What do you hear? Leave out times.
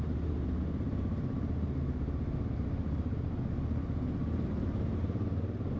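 Adventure motorcycles' engines running steadily at low speed, heard from the rider's own bike with another bike just ahead, inside a rock-walled tunnel.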